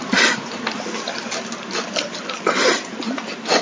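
Golden retriever licking a nearly empty plate clean: a few brief, faint licks with small clicks between, the clearest about half a second in and near the end.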